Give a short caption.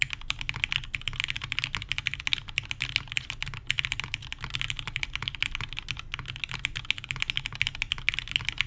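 Fast, continuous typing on a Sessantacinque 65% custom mechanical keyboard with lubed Cherry MX Black linear switches in a polycarbonate plate and CRP R4 keycaps.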